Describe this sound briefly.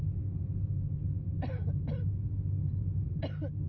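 Cabin noise of an Airbus A350-1000 taxiing.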